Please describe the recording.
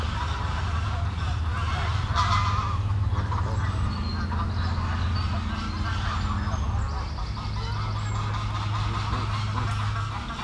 Soundscapes > Nature
A recording at Wolseley nature Reserve.